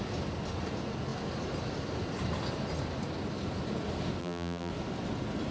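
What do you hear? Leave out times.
Freight train of autorack cars rolling past, with the steady noise of steel wheels running on the rails.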